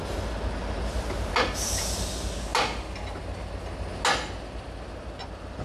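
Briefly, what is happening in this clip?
Heavy-haul multi-axle trailer carrying a train carriage, moving slowly with a steady low rumble.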